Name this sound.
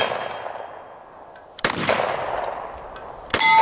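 revolver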